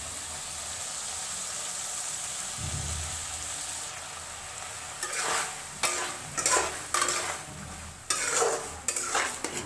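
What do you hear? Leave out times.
Potato curry sizzling in a metal kadai.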